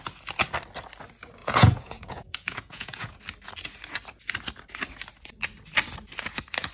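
Paper sticky notes being peeled off a surface and crumpled in the hand: an irregular run of crinkling and tearing crackles, with one louder, fuller rustle just under two seconds in.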